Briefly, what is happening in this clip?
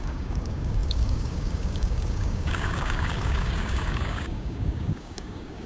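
Hot oil sizzling as breaded pieces deep-fry in a wide pan over campfire coals.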